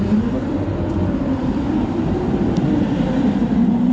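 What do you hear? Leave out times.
Tatra T3M tram.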